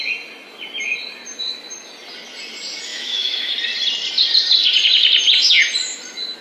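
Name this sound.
birds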